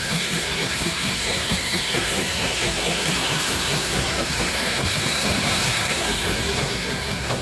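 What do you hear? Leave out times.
Steam locomotive hauling a train of carriages past, its steam hissing steadily over the low rumble of the train.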